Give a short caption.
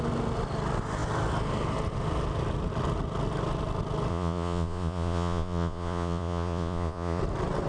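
A small motorcycle's engine running steadily at cruising speed, with road and wind noise.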